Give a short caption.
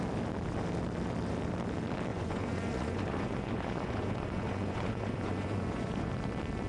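DJI Phantom 2 quadcopter's electric motors and propellers humming steadily, heard from the camera mounted on the drone, with wind buffeting the microphone.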